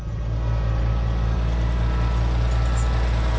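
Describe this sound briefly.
Farm tractor engines running steadily. First a green tractor with chained tires pulls a manure spreader.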